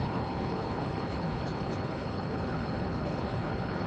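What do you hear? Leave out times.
Steady machinery drone from the departing roll-on roll-off car carrier, its engines and ventilation fans heard across the harbour, with several thin held tones over a low rumble.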